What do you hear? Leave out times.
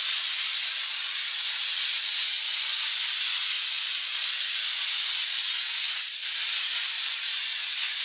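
An air-fed drywall texture hopper gun spraying popcorn ceiling texture: a loud, steady hiss of compressed air blowing the mud out of the nozzle, held without a break.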